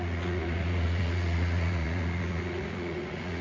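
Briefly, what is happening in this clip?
Loaded truck's engine running steadily while the truck drives over a rough, rutted dirt road, heard from the open cargo bed as a constant low drone with a wavering hum above it.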